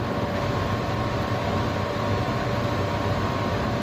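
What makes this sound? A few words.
kitchen appliance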